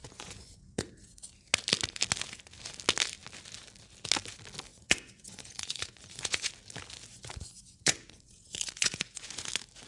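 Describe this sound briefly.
Bare hands crushing and crumbling blocks of plain gym chalk (magnesium carbonate): irregular dry crunches and sharp snaps as the chunks break into powder, with a few short pauses between handfuls.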